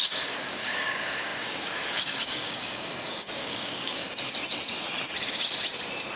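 Several birds chirping and whistling in quick high calls, over a steady faint rush of water from a forest stream and waterfall.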